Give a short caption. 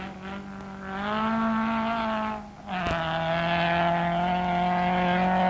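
Racing car engine revving hard, climbing in pitch.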